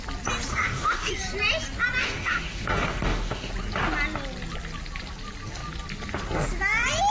Sunday early afternoon, outside restaurant ambience, kids playing
(Sony PCM D50, DPA4060)